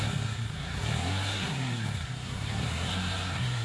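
Royal Enfield Himalayan's 411 cc single-cylinder engine idling through its exhaust. It is blipped twice, about a second in and again about three seconds in, the pitch rising and dropping back each time.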